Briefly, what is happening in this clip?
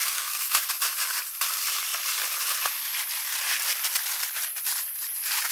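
Aluminium foil crinkling and crackling in a dense run of small crackles as hands fold and press it around a large wrapped fish.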